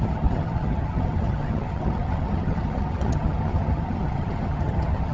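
Steady low background rumble, with a few faint clicks of computer keys being typed.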